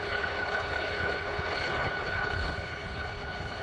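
CSX diesel-electric locomotive running: a steady engine rumble with a high, even whine held over it, a little quieter about three seconds in.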